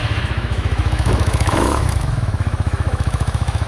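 Italjet Dragster 200's single-cylinder four-stroke engine idling with an even, rapid pulsing beat from its exhaust. There is a brief burst of rattly noise about a second in.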